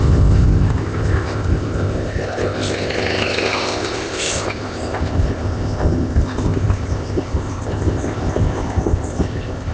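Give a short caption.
Street traffic with a city bus passing close by.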